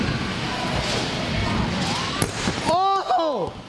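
Mini scooter wheels rolling and rumbling on a ramp, then one sharp bang about two and a half seconds in as the rider crashes a flare attempt, followed by a short cry.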